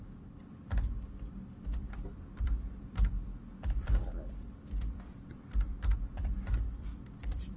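Typing on a computer keyboard: irregular, scattered key clicks as numbers are entered.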